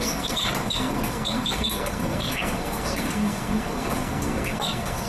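Pet songbirds chirping: short, high chirps scattered through, with a few downward-sliding notes.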